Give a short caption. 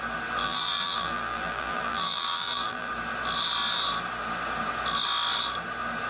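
Tool grinder's abrasive wheel sharpening a hole saw tooth by tooth under CNC indexing.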